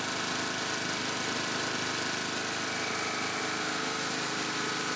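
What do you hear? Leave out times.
Tecumseh engine on a walk-behind rotary lawn mower, running steadily at a constant speed.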